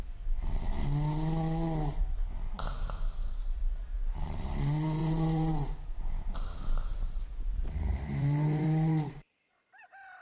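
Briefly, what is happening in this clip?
An elderly woman snoring loudly in bed.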